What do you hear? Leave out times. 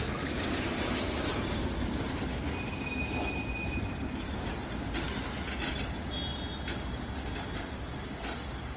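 71-623 (KTM-23) trams running past on street rails, a loud low rumble of wheels on track.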